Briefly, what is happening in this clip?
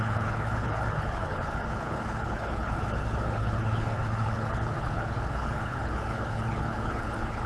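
Steady low rumble and hum that swells and fades gently, with a hiss over it, like distant engine or traffic noise.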